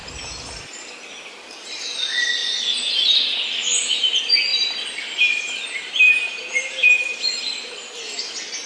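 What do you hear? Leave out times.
Small birds singing and chirping, with many short high calls overlapping over background noise.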